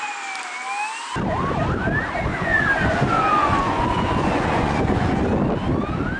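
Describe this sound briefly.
Fire engine sirens wailing, several slow rising and falling sweeps overlapping as fire engines and a command car pass on an emergency run.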